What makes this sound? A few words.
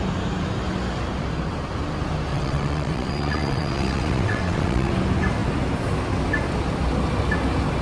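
bus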